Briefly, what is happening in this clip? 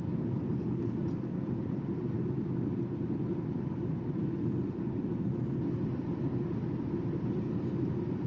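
Steady roar inside the cabin of a Boeing 737-800 in the climb after takeoff, heard at a window seat over the wing: the CFM56-7B engines and airflow make a deep, even noise with a faint steady hum on top.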